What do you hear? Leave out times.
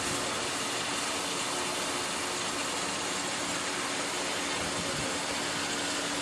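Home-made external recirculating cone protein skimmer running on its pump: a steady rushing noise of water and air with a constant hum.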